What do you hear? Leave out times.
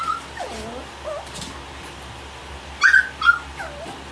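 Puppy yipping and whining: several pairs of sharp, high-pitched yips, with softer falling whines between them.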